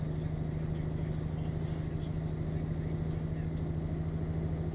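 Semi-truck's diesel engine running steadily while the truck drives, heard from inside the cab as a low, even drone.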